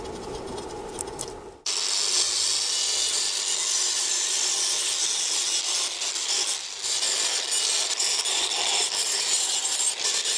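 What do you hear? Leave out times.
Two sharp clicks.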